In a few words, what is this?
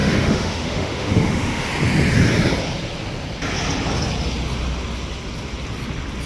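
road traffic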